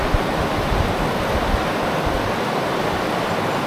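Steady rush of a backcountry river running over its stones. Low wind buffeting on the microphone fills the first two and a half seconds, then dies away.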